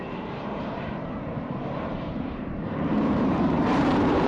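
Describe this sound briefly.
Jet noise from an F-4 Phantom's twin engines in a demonstration pass. The steady roar grows slowly.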